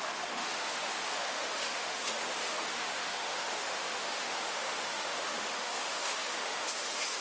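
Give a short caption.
Steady rush of flowing water.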